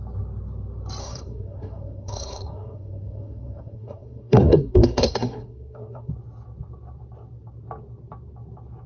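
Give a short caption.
A ratchet and extension working on the oil filter housing under a Toyota Camry V6, loosening the housing cap.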